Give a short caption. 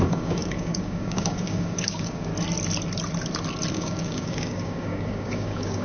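Water splashing and sloshing in a plastic tub as a soapy cat is scrubbed and rinsed by hand, in short irregular splashes over a steady hum.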